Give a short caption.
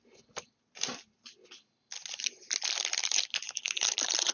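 Foil baseball card pack wrapper being torn open and crinkled by hand.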